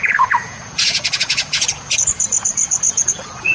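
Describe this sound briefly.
Birds chirping and twittering in many short, quick calls.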